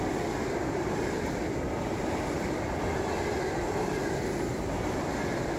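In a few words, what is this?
electric train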